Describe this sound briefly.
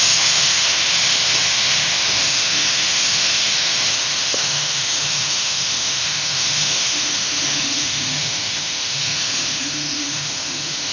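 Raw bone-in chicken pieces sizzling loudly in hot oil with fried chopped garlic, stirred around the pan with a spatula.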